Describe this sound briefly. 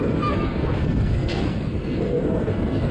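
Skateboard wheels rolling over city pavement: a steady rough rumble broken by frequent small clacks over cracks and seams.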